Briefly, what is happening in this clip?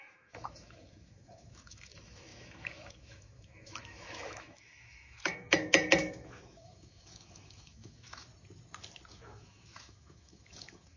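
Water pouring and splashing as rice is rinsed in a pot.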